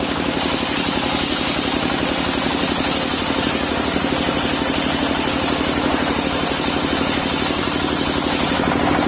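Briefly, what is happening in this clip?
Single-cylinder diesel engine running steadily, driving a circular sawmill blade that rips through medang timber.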